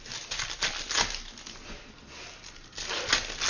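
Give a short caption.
Foil wrappers of 2019 Bowman's Best baseball card packs crinkling and tearing as the packs are torn open by hand, in irregular bursts with short quieter gaps between them.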